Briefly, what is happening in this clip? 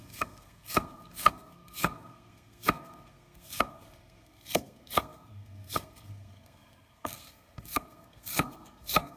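Cleaver slicing fresh bamboo shoots on a wooden chopping board.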